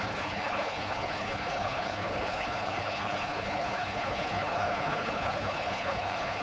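Mini lathe running steadily, its motor and gearing humming as the turning tool cuts an OMEGA suppressor baffle in the chuck. A faint higher whine comes in about halfway through.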